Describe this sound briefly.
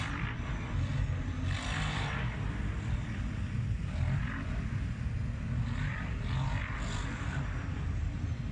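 Kawasaki KFX 700 V-Force quad's V-twin engine running under throttle as it rides across sand, its deep rumble filling the inside of a concrete cooling tower.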